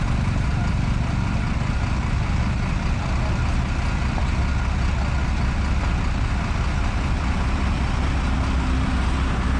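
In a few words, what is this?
construction machinery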